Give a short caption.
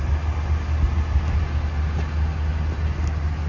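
Chevrolet Silverado 2500 HD's 6.6-litre gas V8 idling with a steady low rumble.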